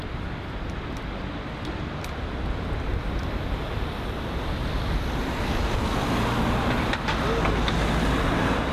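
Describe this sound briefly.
City street traffic.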